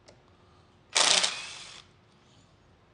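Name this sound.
power driver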